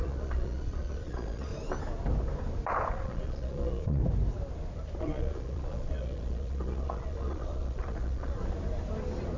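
Background murmur of voices in a large hall over a steady low hum, with one low thud about three and a half seconds in.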